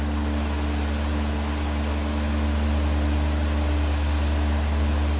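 Steady low hum with a constant hiss underneath; nothing starts or stops.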